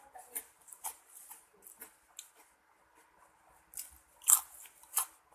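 Eating sounds close to the microphone: crunchy bites and chewing of a crinkle-cut potato snack, with scattered small clicks and the loudest crunches about four and five seconds in.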